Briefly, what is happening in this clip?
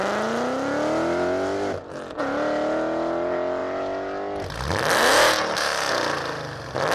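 Ford Mustang GT's 5.0-litre V8 through Borla 3-inch S-Type and ATAK exhausts with long-tube headers, heard in a string of short clips. It revs repeatedly with the pitch climbing and falling.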